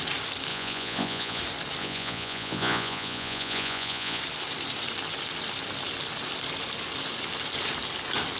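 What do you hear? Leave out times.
Lamb liver adobo sizzling in its sauce in a pan as a spatula stirs it.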